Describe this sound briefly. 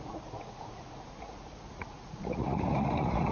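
Scuba diver breathing through a regulator underwater.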